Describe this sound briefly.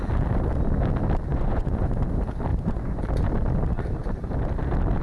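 Wind blowing across the camera's microphone: a loud, steady rumble without letup.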